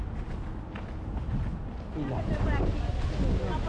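Wind buffeting the microphone, a steady low rumble, with faint voices coming in about halfway through.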